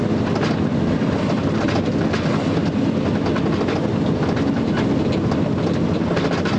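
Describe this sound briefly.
Mercedes-Benz Actros SLT heavy-haulage tractor heard from inside the cab while driving slowly: the diesel engine runs steadily with road noise.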